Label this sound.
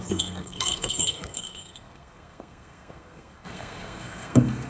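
keys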